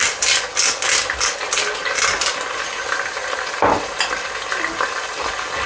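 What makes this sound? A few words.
salt grinder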